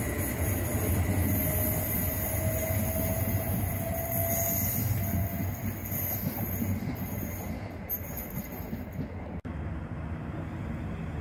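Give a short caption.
Southern Class 377 Electrostar electric multiple unit pulling away from the platform and passing close by, its traction motors whining and rising slowly in pitch as it picks up speed, over a rumble of wheels on rail.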